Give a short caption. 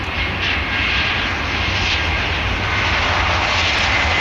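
Turbofan engines of Lufthansa Airbus A320-family airliners on the runway, two loud passes one after the other, each with a high whine that slowly falls in pitch. The sound dips briefly between the two passes.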